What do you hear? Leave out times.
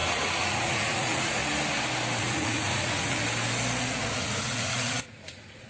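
A short truck horn toot.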